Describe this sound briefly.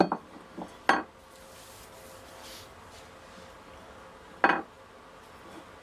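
Metal hand tools being set down on a wooden workbench, making sharp clanks.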